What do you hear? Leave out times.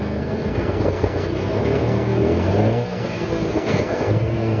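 Tuk-tuk engine running, heard from the open passenger cab over road and wind noise.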